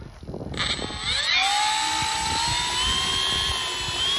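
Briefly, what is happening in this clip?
Electric motor and propeller of a radio-controlled Spitfire XIV model throttling up for a take-off run.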